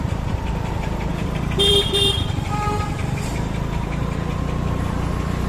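Street traffic heard from a moving vehicle: a steady engine and road rumble, with two short horn toots about one and a half seconds in, followed right after by a fainter, higher horn beep.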